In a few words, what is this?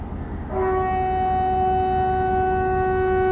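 diesel locomotive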